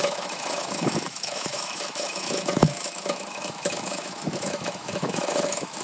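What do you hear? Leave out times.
Out-of-round grapefruit-wood log spinning on a wood lathe while a gouge roughs it down. It starts as a steady lathe motor hum with a few knocks.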